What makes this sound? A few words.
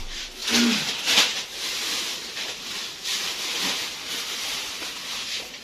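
plastic bag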